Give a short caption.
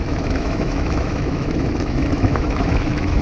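Mountain bike riding fast down a loose gravel track: wind rushing over the microphone, tyres crunching over the gravel, and many small knocks and rattles from the bike.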